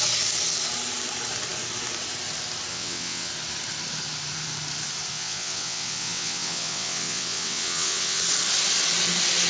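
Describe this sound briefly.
N-gauge model trains (Kintetsu 22600, 5200 and 1201 series) running on plastic-roadbed track.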